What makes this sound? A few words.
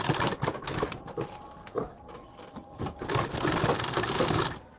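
sewing machine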